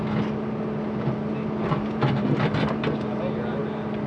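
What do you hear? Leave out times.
Caterpillar 420F backhoe loader's diesel engine running under load while it scoops rocks and dirt, with knocks of rock throughout.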